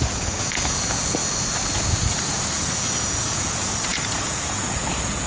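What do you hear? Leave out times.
A horse walking on grass and dirt.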